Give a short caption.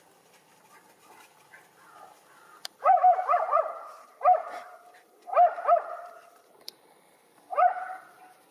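Small dog, a Schipperke, barking high and sharp in four bouts.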